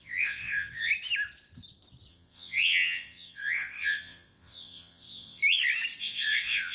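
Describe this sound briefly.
Cockatiel singing and calling.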